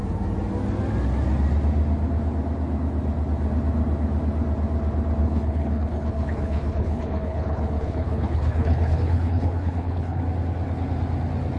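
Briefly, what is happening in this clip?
Diesel locomotive's engine running close by with a deep, steady rumble as it moves its passenger train slowly past.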